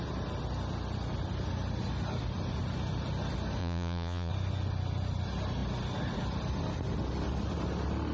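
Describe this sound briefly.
Wind rushing over the microphone of a moving motorbike, with the bike's engine running underneath at a steady pace.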